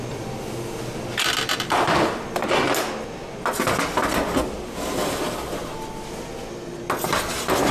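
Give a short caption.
Metal bakeware and tools clattering and clinking as they are handled, in three short flurries of knocks over a steady low hum.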